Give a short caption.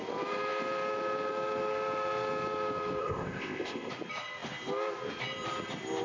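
Steam locomotive whistle, Strasburg Rail Road No. 89, blowing a crossing signal: a long blast, a short one.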